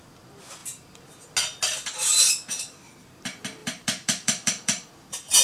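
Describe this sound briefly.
Close handling noise from hands working with small objects.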